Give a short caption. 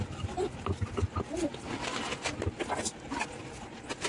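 Wooden rolling pin rolling out wheat-flour dough on a wooden chapati board, with a string of irregular knocks and taps of wood on wood.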